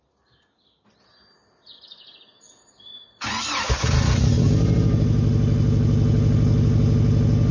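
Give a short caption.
1992 Subaru Legacy RS (BC5) turbocharged flat-four cold-starting through a decat 3-inch downpipe and 2.5-inch centre and rear sections with a Raptor back box.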